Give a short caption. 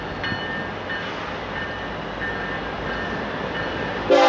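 Approaching CN diesel freight train rumbling toward the listener.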